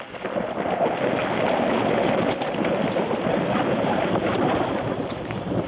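Enduro mountain bike rolling fast down a dry dirt trail: tyres over dirt and dry leaf litter and the bike rattling over the bumps, heard as a dense rattling noise full of small knocks that grows louder about half a second in.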